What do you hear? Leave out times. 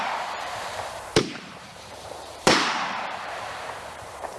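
Boomer 'Burn Out' 10-shot firework cake firing shot after shot.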